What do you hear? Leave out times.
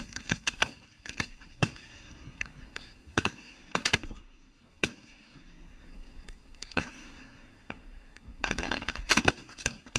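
Fireworks shells going off from racks of mortar tubes on the firing line.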